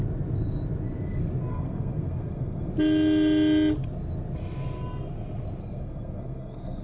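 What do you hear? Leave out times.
City road traffic heard from a moving vehicle: steady engine and tyre rumble.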